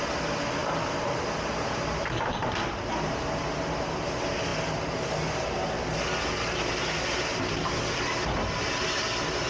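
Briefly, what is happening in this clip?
Dish-room clatter: a few sharp knocks of dishes and racks.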